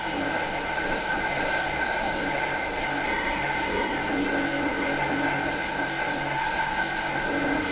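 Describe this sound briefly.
BMW M43 1.9-litre four-cylinder engine idling steadily, heard from close to the engine bay: an even hum and hiss with a few steady held tones.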